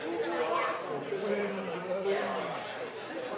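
Indistinct voices chattering in a large hall, with no clear words.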